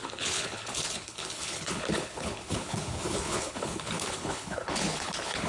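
Plastic snack packets rustling and crinkling, with scattered light knocks and taps as snacks are handled and packed into a cardboard box, and a sharp click near the end.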